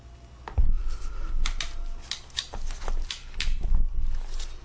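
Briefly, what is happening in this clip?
Hand crimpers clamping a heat-shrink butt connector onto a multimeter lead wire.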